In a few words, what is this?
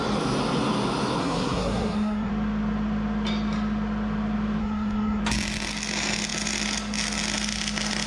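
welder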